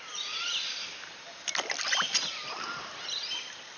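Birds calling, with a few short whistled calls and faint high chirps, broken about two seconds in by a quick cluster of sharp clicks and knocks.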